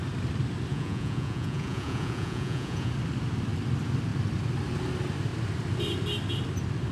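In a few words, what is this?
motorbike traffic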